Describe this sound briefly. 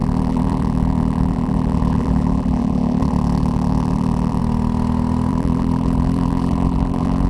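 Racing kart engine running hard at high revs, its pitch rising and easing through the corners.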